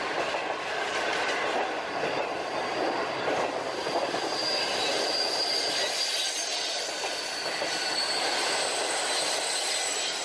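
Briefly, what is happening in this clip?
Passenger coaches of a China Railway 25G train rolling past close by: steady wheel-on-rail noise with rhythmic clickety-clack over rail joints and a thin, high wheel squeal in the later part.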